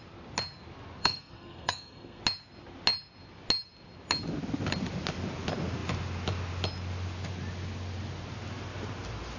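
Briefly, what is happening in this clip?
Hand hammer forging red-hot rasp steel on an anvil: sharp blows, each with a bright metallic ring.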